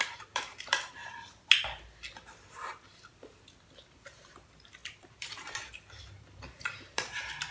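Chopsticks and a metal utensil clicking and scraping against a pink saucepan as pasta is scooped out and eaten, in many short irregular clicks. The loudest clack comes about one and a half seconds in.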